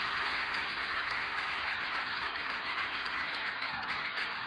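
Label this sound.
applause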